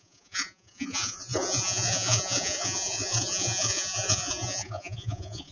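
Two short clicks, then raw chicken pieces sizzling in hot oil with sautéed onion and garlic in a wok, the chicken just added. The sizzle builds over about a second, holds steady, and eases near the end.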